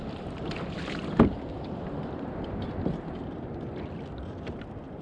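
Water lapping around a kayak with wind on the microphone, and one sharp knock about one and a half seconds in.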